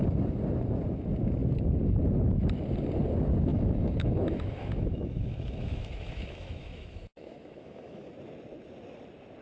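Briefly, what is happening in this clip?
Wind rushing over the microphone of a camera carried by a downhill skier, mixed with skis hissing and scraping on groomed snow.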